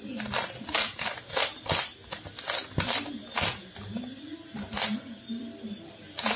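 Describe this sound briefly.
Stickerless plastic puzzle cube turned quickly by hand.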